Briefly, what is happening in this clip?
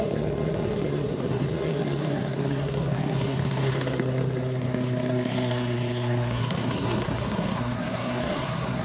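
Scania R500 truck's V8 diesel pulling away under full load with a heavy trailer and climbing a steep hill.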